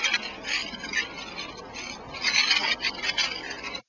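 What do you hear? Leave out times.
Small toy car's wheels scraping and rolling over brick paving in a few short pushes.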